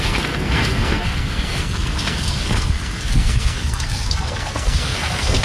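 Wind buffeting the microphone as a low rumble, with small splashes and trickles of water as hands work in the water at the net.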